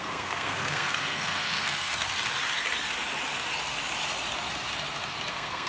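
Electric model train running on the layout's track: a steady whirring rush of motor and wheels on rails, a little louder in the first half and easing slightly near the end.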